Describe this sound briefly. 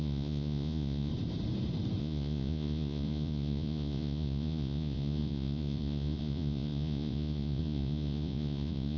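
Steady roar of an airliner's engines and rushing air heard inside the cabin, with a faint high steady whine on top.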